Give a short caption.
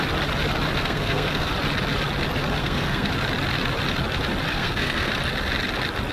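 Benelli (Huanglong) 600 motorcycle's inline-four engine running at a steady cruise, with wind and road noise on the microphone.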